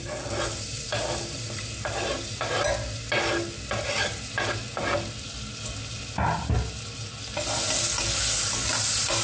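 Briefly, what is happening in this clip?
Chopped onion scraped off a wooden board into a stainless-steel pot of hot butter, with taps and knocks against the pot.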